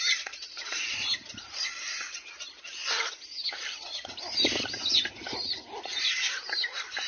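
Little black cormorant nestlings begging in the nest: a continuous run of high, squeaky, wavering calls from several chicks at once.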